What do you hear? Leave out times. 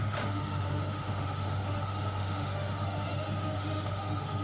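Komatsu long-reach excavator's diesel engine running steadily while the boom and bucket move.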